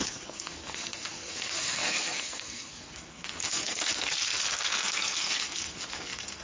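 Crinkling plastic mealworm packaging being handled as mealworms in bran are tipped out. It comes in spells: a few clicks at the start, a softer rustle, then a denser crackling stretch from about three to five and a half seconds in.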